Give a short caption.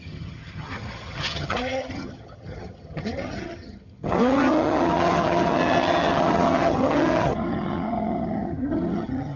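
Off-road trophy truck engine revving up and down over and over as it is driven hard round a dirt course. It holds two long stretches of loud, steady high revs, and the sound changes abruptly between them.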